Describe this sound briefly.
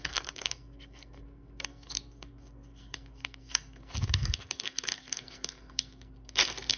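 Foil booster-pack wrapper crinkling and being torn open.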